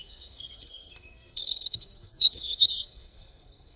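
Several small songbirds singing and chirping together, with rapid trills and quick whistled notes, dying down toward the end.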